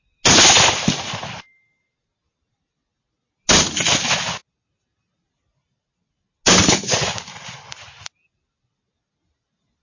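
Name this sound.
rifle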